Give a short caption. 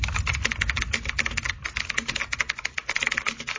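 Rapid, dense clicking, like fast typing on a keyboard.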